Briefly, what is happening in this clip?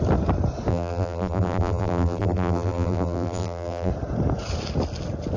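Wind buffeting the microphone: a loud, uneven rumble that rises and falls throughout, with a few sharp clicks scattered through it.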